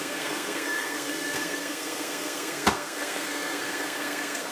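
Vacuum cleaner running steadily with a constant whine, and a single sharp knock about three seconds in.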